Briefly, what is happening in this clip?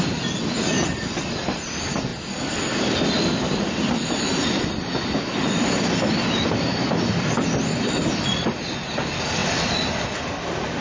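Passenger train running along the rails, heard from an open coach window: a steady rumble with clicks from the wheels over rail joints and points.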